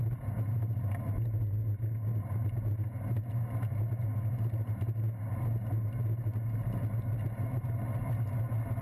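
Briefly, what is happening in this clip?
Steady low wind rumble and road vibration picked up by a handlebar-mounted action camera on a bicycle riding on wet city streets.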